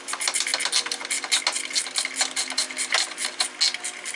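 Socket ratchet clicking rapidly in quick uneven runs as a 10 mm bolt is turned down until it is snug.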